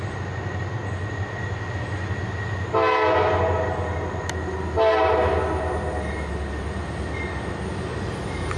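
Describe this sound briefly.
Diesel freight locomotives rumbling steadily as they approach.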